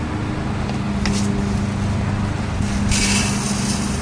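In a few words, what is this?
cereal pouring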